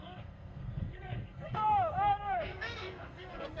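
Voices shouting and calling out across an outdoor soccer field, beginning a little under two seconds in, over a low steady rumble.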